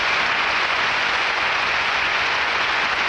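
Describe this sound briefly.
Large football stadium crowd applauding steadily, an even wash of clapping.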